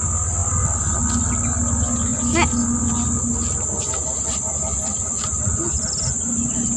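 Steady high-pitched drone of insects in the swamp vegetation, running on without a break.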